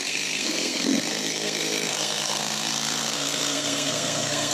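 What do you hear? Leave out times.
DeWalt cordless drill boring a large hole into a stack of 4x4 timbers.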